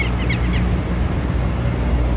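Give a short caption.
Street traffic.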